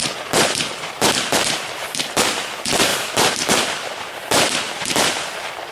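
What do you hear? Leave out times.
Aerial fireworks exploding.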